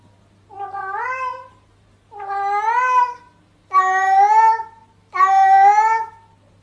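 A domestic cat meowing repeatedly: five long, drawn-out meows about a second and a half apart, each rising and then falling slightly in pitch, growing louder.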